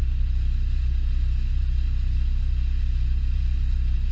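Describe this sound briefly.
Outboard engine of a Polarcirkel rigid inflatable boat running steadily under way, a loud low drone.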